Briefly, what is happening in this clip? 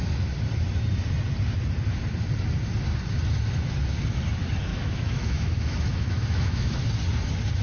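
Double-stack intermodal freight train's well cars rolling past close by: a steady, loud, low rumble of steel wheels on the rails.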